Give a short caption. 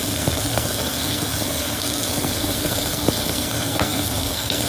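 Chicken karaage deep-frying in oil in a mess tin: a steady sizzle with scattered small pops, the chicken nearly cooked.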